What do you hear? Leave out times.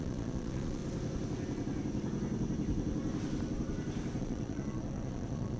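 Steady low mechanical drone, like an idling engine, with a few brief rustles of plastic wrap.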